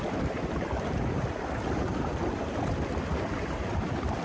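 Sea surf washing on the shore, with wind rumbling on the microphone: a steady rushing noise.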